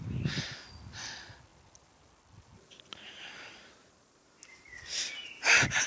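A person breathing hard in short, noisy breaths close to the microphone, with louder rushes of breath near the end.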